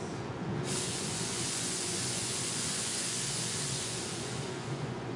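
Steady hum of a powerful mobile extraction fan drawing air out of a paint tent. From about a second in until about four and a half seconds in, a loud hiss sounds as test smoke is jetted into the tent.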